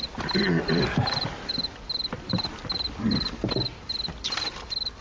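Cricket chirping at an even pace, about two and a half high chirps a second, with faint low voices and small clicks underneath.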